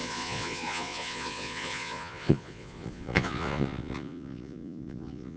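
Water running and splashing in a bass boat's livewell as a caught bass is put in, for about two seconds. Then a sharp knock, a second knock about a second later, and a steady low hum.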